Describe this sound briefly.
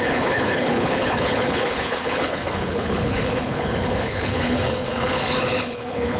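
Double-stack container well cars of a freight intermodal train rolling past close by: loud, steady steel wheels on rail with a steady whine riding over the rumble.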